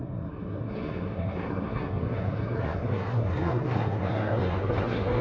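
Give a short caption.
Boeing 737 jet airliner climbing out after takeoff, its twin turbofan engines at takeoff power.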